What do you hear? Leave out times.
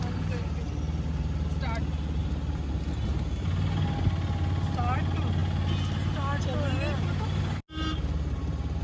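Engine and road noise heard from inside an open-sided auto-rickshaw as it drives: a steady, loud low rumble.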